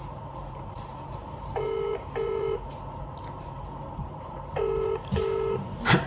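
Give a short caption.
British ringing tone of an outgoing call heard through a mobile phone's loudspeaker.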